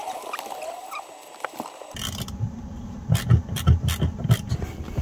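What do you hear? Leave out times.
Hands working at wiring connectors in a camper van's electrical compartment: faint scraping and rustling.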